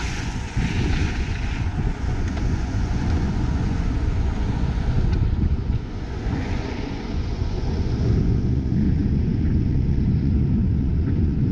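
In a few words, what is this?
wind noise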